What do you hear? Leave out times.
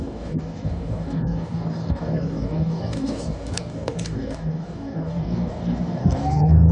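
Jet ski engine running at low speed.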